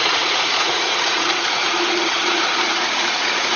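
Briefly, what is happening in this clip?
Dongcheng corded jigsaw running steadily, its reciprocating blade sawing through a wooden plank along a curve to cut out a round hole.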